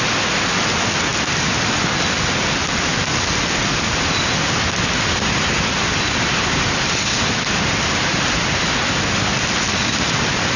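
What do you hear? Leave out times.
Chicken and vegetable skewers sizzling over campfire coals: a steady hiss with scattered small crackles and pops.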